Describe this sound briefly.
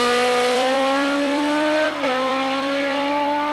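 Single-seater racing car engine revving hard as it accelerates through the gears, its pitch climbing and dropping back at each upshift.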